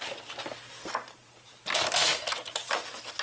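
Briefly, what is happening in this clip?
Patterned cardstock being handled and cut on a sliding paper trimmer: irregular rustles, slides and clicks of paper and tools on a cutting mat, over a faint steady low hum.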